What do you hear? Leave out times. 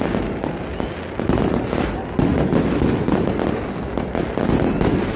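Fireworks display.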